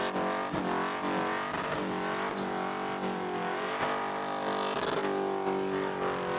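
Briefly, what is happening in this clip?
Holden Commodore burnout car's engine held at high revs, the revs rising and falling again and again, with the rear tyres screeching steadily as they spin against the track.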